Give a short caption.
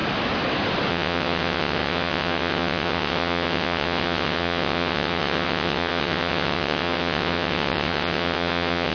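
Loud, steady rush of falling water, an unbroken hiss with no separate splashes.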